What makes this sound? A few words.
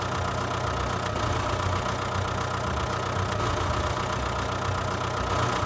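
toy tractor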